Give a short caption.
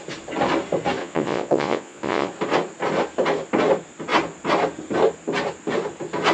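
Knife blade scraping the shavings off the rim of a freshly drilled 3.5-inch hole in a plastic barrel.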